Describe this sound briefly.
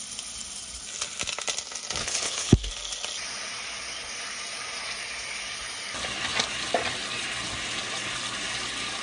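Garlic sizzling in hot oil in a cooking pot.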